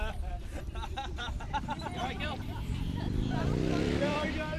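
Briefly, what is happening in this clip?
People's voices and chatter.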